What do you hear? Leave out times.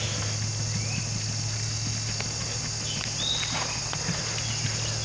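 A ridden horse's hooves striking grass: scattered, uneven hoofbeats over a steady high hiss.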